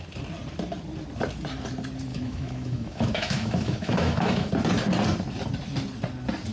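Rustling and light knocking of a cardboard box and papers being handled. The sound starts faint and picks up about two and a half seconds in into a quick run of crinkles and taps.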